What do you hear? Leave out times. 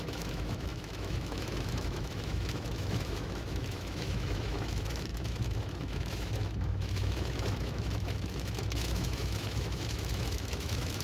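Heavy rain drumming steadily on a car's roof and windshield, heard from inside the cabin, over a continuous low rumble of the engine and the tyres on the wet road.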